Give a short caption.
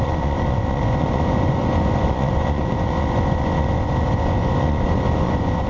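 Motor vehicle engine running at road speed with heavy road rumble.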